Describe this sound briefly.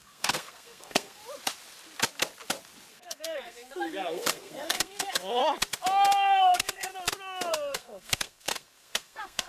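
Rice being threshed by hand: several people beat sheaves of rice against a slatted wooden bench, giving many sharp, irregular thwacks that overlap. Voices call out now and then.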